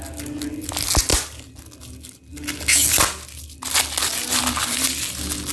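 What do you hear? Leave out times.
Clear plastic packaging crinkling and tearing in uneven bursts as it is unwrapped from a sticker pack and a roll of label stickers.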